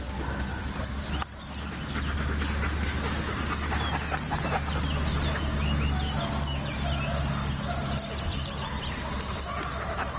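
Birds chirping and calling over a steady low rumble.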